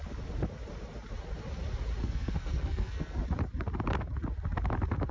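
Wind buffeting a phone microphone at the window of a moving car, a loud low rumble, with road noise under it. From a little past halfway, a rapid run of crackling pops joins it.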